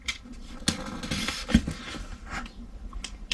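Utility knife blade slicing and scraping along the sealed edge of a cardboard box, a faint light scratching with a few small clicks.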